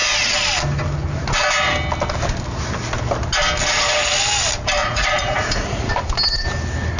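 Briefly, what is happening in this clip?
Cordless impact wrench running in bursts as it spins the nuts off a U-bolt exhaust clamp.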